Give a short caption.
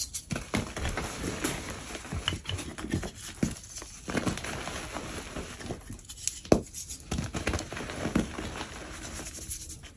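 Hands squeezing and crumbling powdery gym chalk: soft, irregular crunches and crackles as lumps break and powder packs, over a low steady hum.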